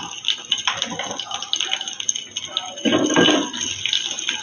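Cumin seeds and chopped green chillies sizzling in a little hot oil in a frying pan: a steady high hiss with many small crackles.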